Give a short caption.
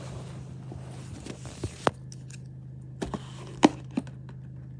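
Package wrapping being cut and torn open with scissors: crinkling and tearing.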